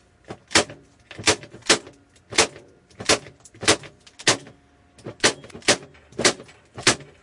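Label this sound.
nail gun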